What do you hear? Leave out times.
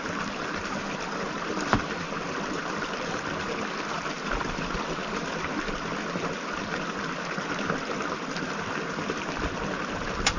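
Steady rush of flowing stream water, with a few faint clicks and knocks scattered through it.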